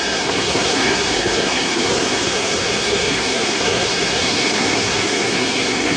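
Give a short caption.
Steady rush of air around the canopy inside the cockpit of a Speed Astir sailplane in unpowered gliding flight. A faint, thin high tone that wavers a little in pitch comes and goes.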